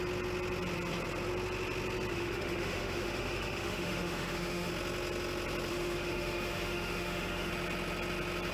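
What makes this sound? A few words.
tractor engine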